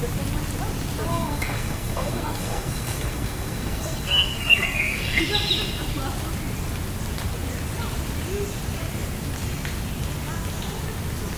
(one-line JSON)
{"title": "Glen Cedar Bridge - Glen Cedar Bridge after rain", "date": "2020-05-28 20:00:00", "description": "Recorded (with Zoom H5) on the Glen Cedar pedestrian bridge. Some rain can be heard falling from the trees.", "latitude": "43.69", "longitude": "-79.43", "altitude": "162", "timezone": "America/Toronto"}